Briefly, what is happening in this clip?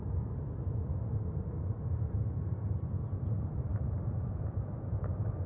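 Steady low rumble of jet airliner engines, constant in level throughout.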